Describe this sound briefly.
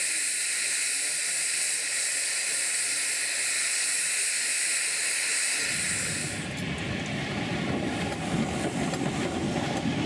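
Small steam tank locomotive working a train of wagons.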